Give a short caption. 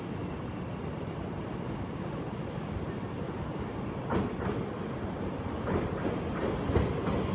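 CTA 5000-series 'L' train pulling into an elevated station.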